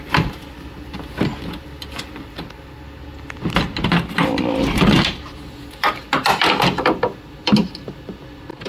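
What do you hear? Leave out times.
Irregular clicks, taps and knocks of a socket on an extension and a plastic aftermarket headlight housing as the housing is worked into a Dodge Ram's front corner and its mounting bolt is started.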